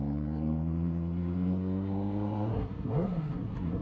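Sport bike engine pulling hard with revs rising steadily as the bike accelerates, then a brief drop and swing in pitch about three seconds in and again near the end, settling at lower revs.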